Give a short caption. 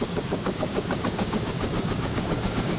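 Medical helicopter starting up: the turbine's high whine climbs in pitch.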